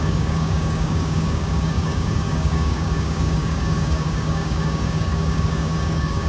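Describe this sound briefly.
Steady flight-deck noise of an Airbus A320: an unbroken rush of air with a constant low hum and a couple of faint steady high tones.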